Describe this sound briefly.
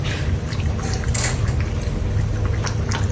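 A puppy lapping and slurping from a plastic bowl: quick, irregular wet clicks over a steady low hum.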